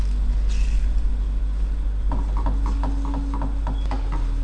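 Spatula scraping and pushing eggs around a worn nonstick frying pan, a quick run of short scrapes from about halfway through, over a steady low hum. The pan's coating is going and the food is sticking.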